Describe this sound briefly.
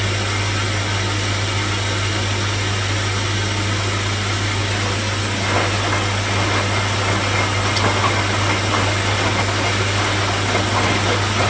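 Hoover front-loading washing machine running its short 9-minute Refresh programme: a steady motor hum while the drum turns the wet laundry, with soft irregular swishes and knocks from the tumbling clothes.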